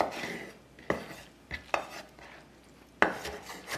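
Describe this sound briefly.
Kitchen knife cutting aged kimchi on a wooden cutting board.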